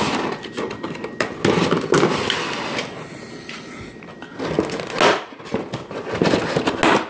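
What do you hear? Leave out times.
Clear plastic blister packaging being handled and pried open.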